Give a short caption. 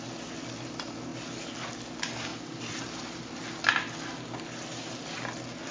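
Silicone spatula stirring and scraping boondi through thick sugar syrup in a nonstick pan over a lit gas burner, with a light sizzle. Short irregular scrapes and taps.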